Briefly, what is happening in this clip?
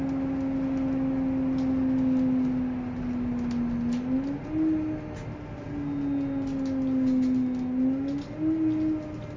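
Cabin drone of a GO Transit bus under way: a loud, steady low hum from the engine and drivetrain.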